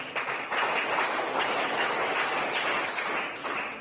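Audience applause: many hands clapping in a dense patter that begins suddenly and thins out near the end.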